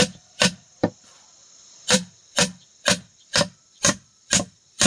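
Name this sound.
knocking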